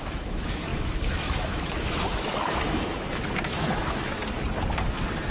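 Wind buffeting the microphone over water washing around a small fishing boat, with a few light knocks.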